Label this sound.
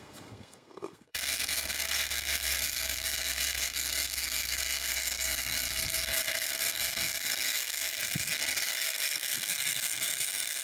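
MIG welder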